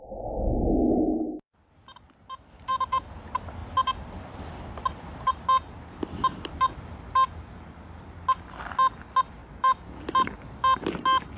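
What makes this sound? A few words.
metal detector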